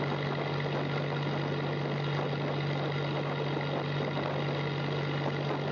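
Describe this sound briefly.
Fishing boat's engine running at a steady speed under way: a loud, unchanging drone with a strong low hum.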